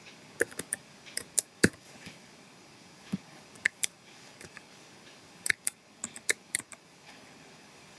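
Computer keyboard typing: sharp key clicks in short irregular runs with pauses between, as a word and then a number are typed.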